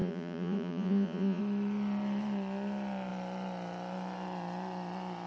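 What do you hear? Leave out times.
Turbocharged diesel pickup truck pulling a sled at full throttle.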